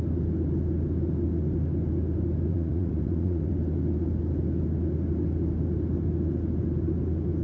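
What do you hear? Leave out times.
Steady, unchanging low drone inside the cabin of a Boeing 737-700 in flight, from its CFM56-7B engines and the air rushing past the fuselage.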